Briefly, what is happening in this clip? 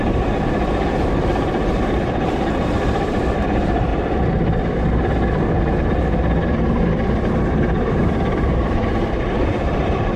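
Fishing boat's engine running steadily: a continuous low rumble with a steady whine over it.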